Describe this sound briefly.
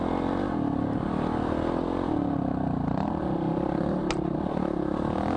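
Dirt bike engine heard from the rider's own camera on the bike, its revs rising and falling continually as he rides a rough trail. A few sharp knocks and some clatter come through as the bike goes over bumps.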